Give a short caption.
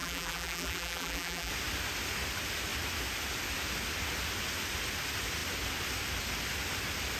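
Steady, even hiss of a small terraced ribbon waterfall, about 10 m high, splashing down layered rock ledges.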